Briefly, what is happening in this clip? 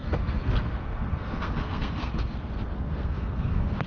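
A basketball bouncing on an outdoor hard court, with scattered sharp impacts and footsteps, over a steady low rumble.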